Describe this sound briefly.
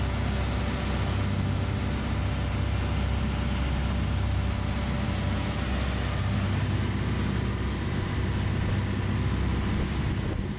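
Boat engine running steadily under way, a low hum with a haze of water rushing past the hull.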